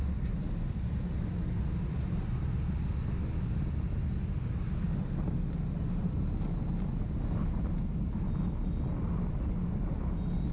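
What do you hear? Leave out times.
Steady wind and road rumble on the microphone of a motorbike riding in highway traffic.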